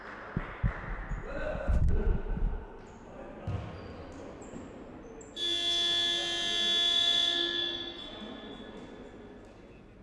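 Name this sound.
buzzer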